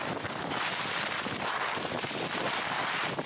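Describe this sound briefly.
Skis sliding and scraping over packed snow, mixed with wind rushing over the microphone at skiing speed.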